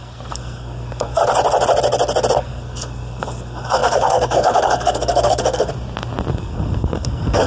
Sound effects > Other
Pen writing on a piece of paper.